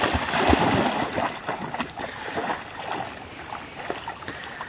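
A dog splashing as it runs into shallow lake water, loudest in the first two seconds, then fainter water sounds as it swims out.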